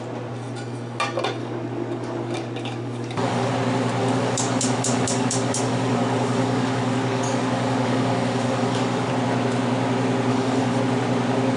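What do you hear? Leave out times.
A utensil clinking against a bowl while raw chicken pieces are mixed in it, a few scattered sharp clinks over a steady low hum.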